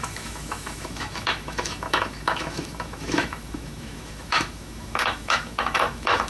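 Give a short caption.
Allen wrench turning screws into an office chair's metal seat mechanism.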